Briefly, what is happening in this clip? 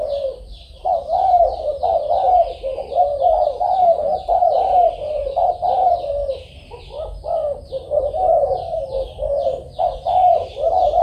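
Spotted doves cooing over and over, phrase after phrase.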